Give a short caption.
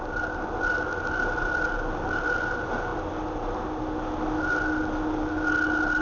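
Docklands Light Railway B07 stock train running, heard from inside the passenger carriage. It gets steadily louder.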